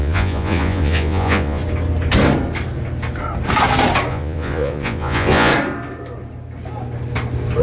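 Handling sounds of laundry being loaded into a top-loading washing machine: two loud knocks, about two and a half and five and a half seconds in, with smaller clicks and rustles between them, over a steady low hum that dips briefly near the end.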